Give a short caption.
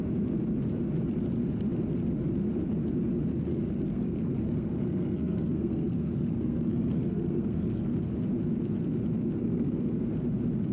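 Boeing 737-800 cabin noise in flight, heard from inside the cabin: a steady low drone of its CFM56 jet engines and the air rushing past the fuselage, unchanging throughout.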